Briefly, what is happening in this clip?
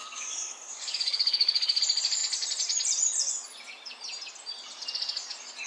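Birds singing: many overlapping chirps and rapid trills, continuous and at a moderate level.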